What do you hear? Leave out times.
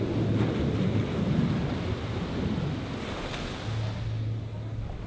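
Wind buffeting the microphone and surf breaking on the beach.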